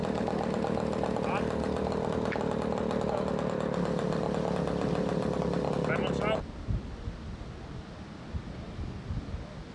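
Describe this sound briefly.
Small combustion engine of a model tractor running steadily with a fast, buzzing note.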